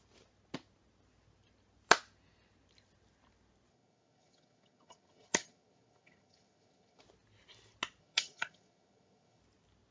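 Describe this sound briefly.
Scattered sharp slaps and clicks as hands strike and brush together during rapid sign language.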